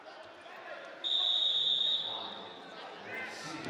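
A referee's whistle gives one long, steady, high blast about a second in, lasting about a second before it fades. Voices carry through the arena hall behind it.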